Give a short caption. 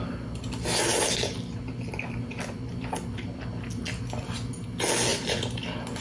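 Someone eating ramyeon: metal chopsticks clicking against a stainless steel pot, noodles slurped in several short noisy bursts, and chewing.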